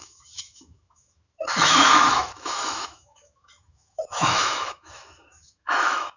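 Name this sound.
breathing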